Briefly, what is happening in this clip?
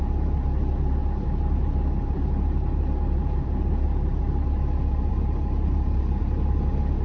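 GolAZ-AKA-5225 city bus engine running, heard from inside the cabin: a steady low drone with a thin constant whine above it, holding an even pace with no revving.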